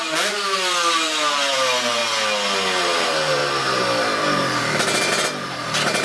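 Kawasaki Ninja 150 two-stroke drag bike engine being blipped, then its revs falling away slowly over several seconds and settling into a rough, crackling, popping low-rev run near the end.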